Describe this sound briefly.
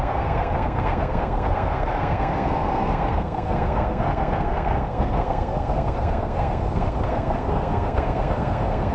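Wind rushing over the microphone of a Honda CBF600 motorcycle under way: a steady, loud rush with no clear engine note standing out.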